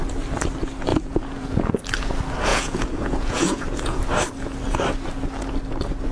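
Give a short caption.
Close-up biting and chewing of soft bread: irregular crackly, wet mouth sounds, over a faint steady hum.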